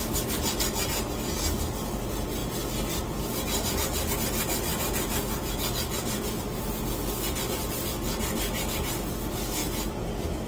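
A scrub sponge rubbing back and forth over a greasy stovetop around a burner, in quick, even strokes. It is scrubbing off grease that has been caked on for a while and has been loosened with a degreaser spray.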